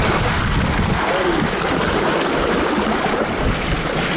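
Small waves washing and lapping against the rocks at the water's edge, with wind rumbling on the microphone for about the first second. A single sharp click comes about three and a half seconds in.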